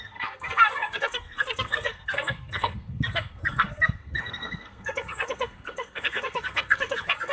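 A pack of African wild dogs twittering: many short, high calls in quick succession, with a few brief gaps.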